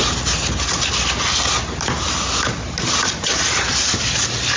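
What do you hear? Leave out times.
Cardstock being folded along score lines and creased with a bone folder: faint, irregular scraping rubs and small taps of paper handling.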